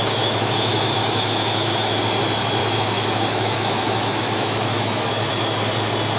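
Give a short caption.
Old hard drive running with its lid off inside a Macintosh LC475: a steady whir with a thin high whine as the exposed platter spins after a hand nudge. This try does not get the drive working.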